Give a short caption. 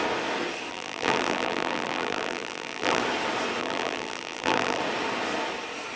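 Turbojet engine mounted on a pickup truck running at a steady high whine over a loud rush of exhaust, surging louder in short bursts several times.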